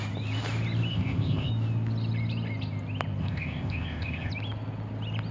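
Small birds chirping: many short, upswept calls repeated over a steady low hum, with one sharp tick about three seconds in.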